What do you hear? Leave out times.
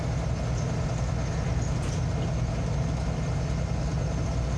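Inside a MAZ-203 city bus on the move: steady diesel engine and road rumble with a thin, steady whine.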